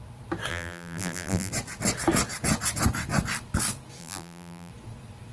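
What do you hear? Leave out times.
A coin faintly scraping the coating off a scratch-off lottery ticket, in quick back-and-forth strokes.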